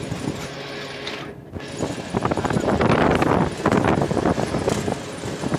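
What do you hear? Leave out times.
Road traffic noise heard from a moving vehicle.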